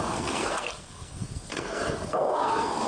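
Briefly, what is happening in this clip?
Skateboard wheels rolling over a concrete skate bowl, the sound swelling and fading as the rider carves the walls, with sharp clacks of the board and trucks on the coping and deck.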